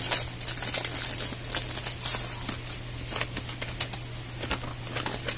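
Paper instruction manual rustling and crinkling as it is handled and unfolded. The rustling is busiest in the first two or three seconds and then thins out.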